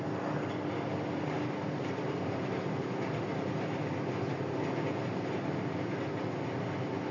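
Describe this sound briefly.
CNC router spindle milling a metal die block with a small end mill: a steady cutting noise over a constant spindle tone.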